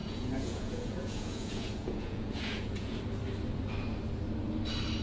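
Steady low hum of kitchen ventilation, with a spoon now and then scraping and scooping through cooked biryani rice in a metal pan.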